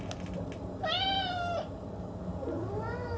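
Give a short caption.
Siamese cat meowing over and over.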